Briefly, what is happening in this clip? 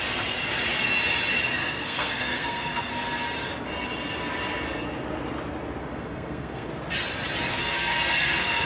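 Covered hopper cars of a freight train rolling steadily past.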